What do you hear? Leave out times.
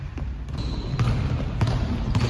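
A basketball bouncing repeatedly on a hardwood gym floor as it is dribbled, with short high squeaks of sneakers on the wood mixed in.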